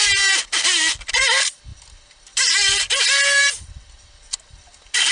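Reciprocating saw cutting through the plastic body shell of a ride-on toy car in short bursts with quiet gaps between them, its motor whine sliding up and down in pitch as the trigger and load change.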